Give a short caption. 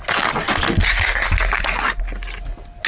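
Plastic blister packaging crackling and crinkling as a packaged diecast toy car is handled and unpacked.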